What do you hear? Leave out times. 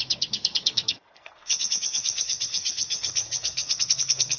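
Songbird calls of the rapid 'tembakan' (shot) type.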